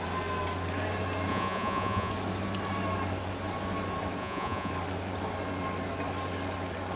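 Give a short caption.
Classic fire engine's engine running steadily as it drives away, fading slowly.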